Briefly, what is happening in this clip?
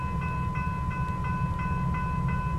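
Railroad grade-crossing warning bell ringing in a steady, fast rhythm while the signals flash, over the low rumble of a stopped freight train.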